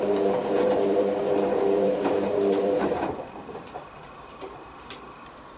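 Hoover Optima OPH714D washing machine's motor turning the drum in the main wash, a steady whine that stops a little over three seconds in as the drum pauses. Then a couple of faint clicks.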